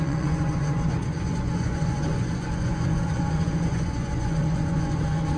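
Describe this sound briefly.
Case IH Magnum 7230 tractor engine running steadily, heard from inside the cab.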